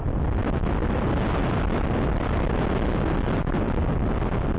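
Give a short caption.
Loud, steady wind rushing and buffeting over the microphone.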